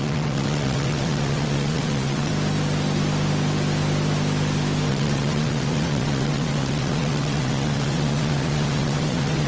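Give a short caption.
Steady electrical hum made of several low tones, under an even hiss, unchanging throughout: the noise floor of an old film transfer with no recorded sound of its own.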